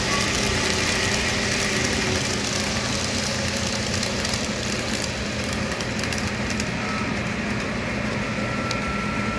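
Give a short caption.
HO scale model freight train running on the layout: a steady mechanical running noise.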